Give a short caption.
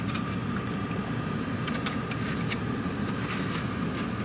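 Steady low rumble of a car idling, heard inside its cabin, with a faint steady whine over it. A few soft clicks of a plastic fork in a foam takeout container.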